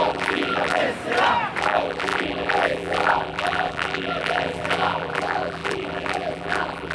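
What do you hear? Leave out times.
A large crowd of protesters chanting slogans in unison, a steady rhythm of shouted syllables.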